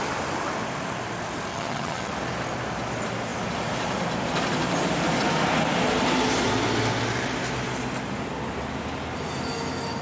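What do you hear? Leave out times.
City traffic on a wet road.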